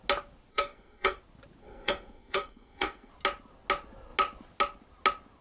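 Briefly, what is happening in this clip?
Steel drift, a seal-positioning tool used upside down, being struck repeatedly to knock a roller bearing out of a tractor PTO's cast-iron housing.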